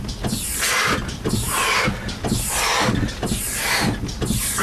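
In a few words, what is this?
heavy breathing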